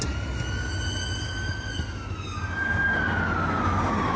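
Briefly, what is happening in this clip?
Emergency vehicle sirens passing on a road.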